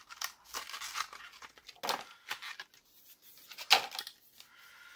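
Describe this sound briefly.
Hands tearing and crinkling the cardboard and plastic packaging of a Kioxia SATA SSD as it is unboxed, with scattered sharp clicks and taps among the rustling.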